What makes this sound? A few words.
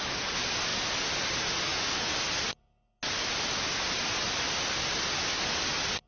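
static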